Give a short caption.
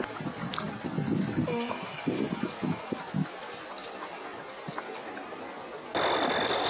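Small splashes and trickling of shallow creek water as a trout is let go by hand.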